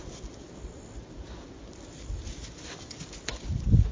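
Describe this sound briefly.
German Shepherd puppy sniffing and panting close to the microphone, with small clicks and rustles as it noses at the phone.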